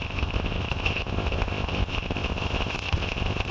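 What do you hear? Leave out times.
Falcon 9 first stage's nine Merlin 1D engines firing during ascent, heard as steady rocket-engine noise through the onboard microphone, with a steady high whine over it.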